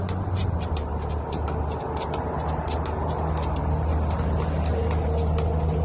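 Skipping rope slapping the ground in a quick, even rhythm, about two to three slaps a second, over a loud, steady low hum.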